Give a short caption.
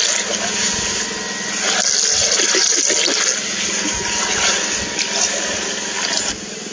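Small radio-controlled speedboat running fast across the water: a hiss and splash of propeller spray over a steady electric-motor whine.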